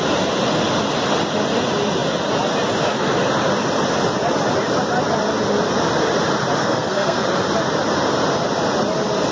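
Steady, loud rush of Athirappilly Falls, a large waterfall plunging down a rock cliff onto the river below, with faint voices mixed in.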